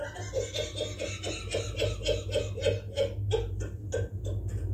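A woman laughing in a long run of quick, evenly spaced 'ha' pulses, about four a second, dying away near the end.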